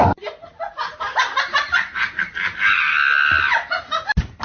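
A person laughing in quick short bursts, rising to a higher held laugh about two and a half seconds in. A few sharp clicks come near the end.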